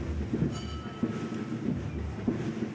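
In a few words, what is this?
drum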